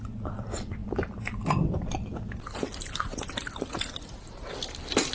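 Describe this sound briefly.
Close-miked eating sounds: biting into and chewing saucy chicken pieces and rice, with wet, clicky chewing noises.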